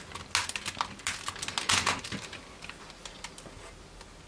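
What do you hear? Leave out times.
Lego Technic plastic parts clicking and snapping as they are handled and pressed together by hand.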